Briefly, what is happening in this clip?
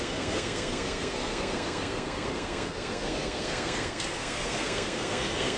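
Surf breaking and washing over rocks, with wind buffeting the microphone: a steady rush of noise.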